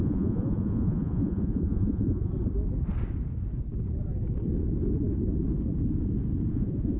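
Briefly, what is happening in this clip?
Wind from the flight buffeting an action camera's microphone during a tandem paraglider flight, a loud steady low rumble.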